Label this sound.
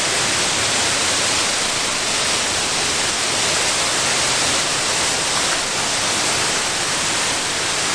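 waterfall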